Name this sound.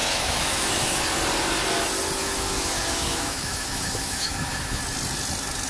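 wire brush wheel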